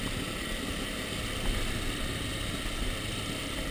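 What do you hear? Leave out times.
Dirt bike engine running at low, steady revs while the bike rides down a cobblestone road, with scattered short knocks and rattles from the bumps.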